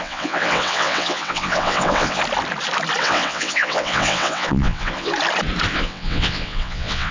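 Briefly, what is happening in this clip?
Lake water splashing and lapping against a plastic kayak's hull as it moves through small waves.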